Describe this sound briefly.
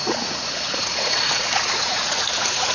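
Shallow creek water running and trickling over rock ledges as a steady, even rush, broken by a few sharp clicks or knocks.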